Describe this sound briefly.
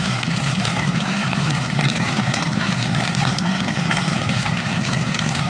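A burning wood-frame house crackling and popping in many small, irregular snaps, over the steady low hum of an idling engine.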